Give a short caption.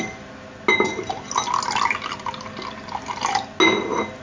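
Wire whisk clinking rapidly against a glass bowl as egg, sugar and salt are beaten.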